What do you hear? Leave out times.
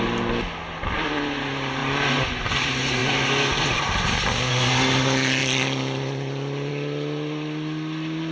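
Rally cars driven hard on a tarmac stage as several pass in turn. The engine pitch climbs under full throttle and drops sharply at each gear change.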